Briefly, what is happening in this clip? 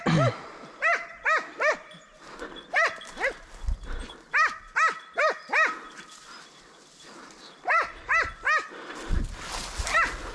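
Kopay hound giving tongue on the trail of a hare.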